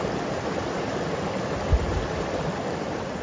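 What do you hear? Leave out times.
Small mountain creek rushing and splashing over rocks in a steady flow.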